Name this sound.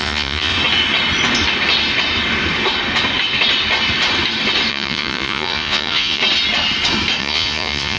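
passenger train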